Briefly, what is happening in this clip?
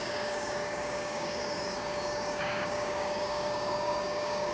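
Vacuum cleaner running steadily as it is worked over a cat's fur: a continuous motor whine over a rush of air. The whine's pitch rises briefly a few times and the airflow sound drops out for a moment now and then.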